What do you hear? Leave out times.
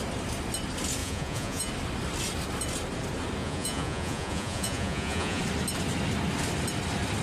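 Diesel locomotive passing close.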